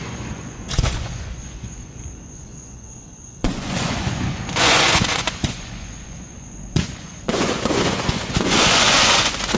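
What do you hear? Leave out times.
Aerial firework shells bursting.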